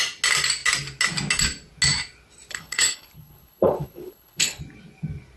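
A metal spoon clinking and scraping against a small glass dish while scraping out thick oyster sauce. The clinks come quickly for about two seconds, then a few single taps about a second apart.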